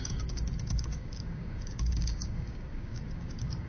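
Typing on a computer keyboard: quick keystrokes in short runs, with one heavier knock about halfway through.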